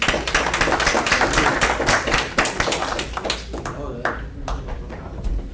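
A room of people applauding: dense clapping that starts at once, thins out about three and a half seconds in and dies away near the end.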